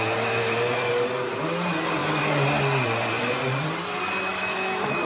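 Dirt Devil vacuum cleaner running while it is pushed back and forth over an old blanket. Its motor pitch rises and falls every second or two as the head moves and the suction load changes.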